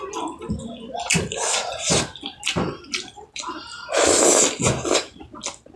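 Close-up eating sounds: wet chewing and lip smacks, and fingers squelching in a bowl of cauliflower curry. About four seconds in, a louder, longer wet slurp as a handful goes into the mouth.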